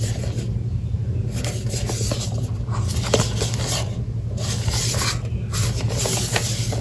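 Hands handling a Blu-ray case in a cardboard slipcover: several short bouts of faint rubbing and sliding of cardboard against skin, with a light tap about three seconds in. A low steady hum runs underneath.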